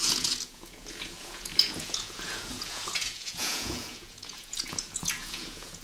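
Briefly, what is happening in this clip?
Close-miked chewing of Skittles Chewies soft candies: irregular clicking and sticky mouth sounds.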